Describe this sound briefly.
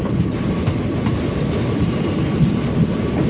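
Passenger train running at speed, heard from an open coach door: a steady rumble of steel wheels on rail, with scattered sharp clacks as the wheels cross rail joints.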